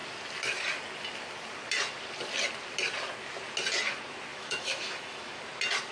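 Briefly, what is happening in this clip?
Metal ladle stirring and scraping chicken curry around a black wok.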